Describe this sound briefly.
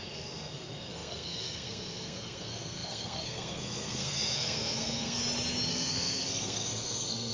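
Unlimited racing hydroplane's gas-turbine engine: a high whistling whine that comes in suddenly and climbs in pitch, swelling into a loud, even rushing roar as the boat runs past.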